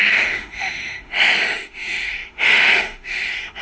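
A person breathing hard close to the microphone, a louder and a softer breath alternating about every 1.3 seconds, out of breath while walking in the heat.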